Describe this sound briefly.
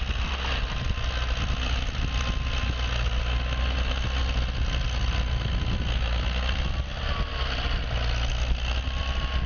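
1956 International B-250 tractor's four-cylinder diesel engine running steadily under load while pulling a two-furrow reversible plough.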